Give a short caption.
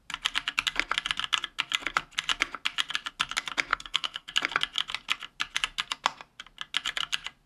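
Fast typing on a KBDfans Tofu 60% aluminium mechanical keyboard with stock Kailh Speed Silver linear switches and GMK keycaps.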